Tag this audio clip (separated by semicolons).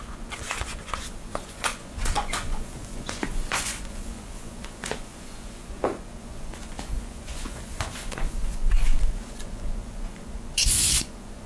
hiss; deodorant; steam; aerosol; perfume; air-freshener